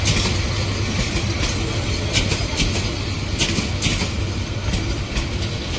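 Upakol Express passenger coaches rolling past on the rails: a steady rumble and hum, with sharp clicks every half second to a second.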